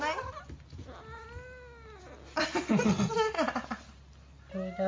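A kitten yowling in several drawn-out calls while it guards a toy from a reaching hand: a wavering call at the start, a long call rising and falling about a second in, a louder, rougher stretch around three seconds, and another long call near the end.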